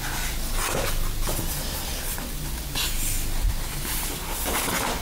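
Thick paper pages of a colouring book being handled and turned: a few short, soft rustles and brushes of paper, the loudest near the end.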